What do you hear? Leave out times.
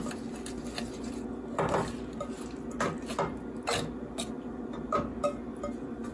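Scattered light clinks and taps of a stainless steel pot and a small steel bowl as handfuls of rose petals are laid around the bowl's edge.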